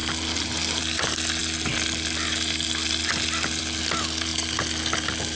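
Pork chops searing in olive oil in a Dutch oven over coals, a steady sizzle. Over it, knife strokes on a cutting board as a carrot is chopped: one sharp knock about half a second in and a few lighter ones later.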